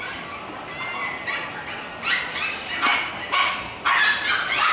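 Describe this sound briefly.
Dogs barking and yapping in quick, high-pitched bursts.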